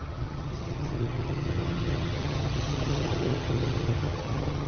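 2017 Mazda MX-5's 2.0-litre four-cylinder engine running steadily while driving, its low hum drifting slightly up and down in pitch, over continuous road and wind noise.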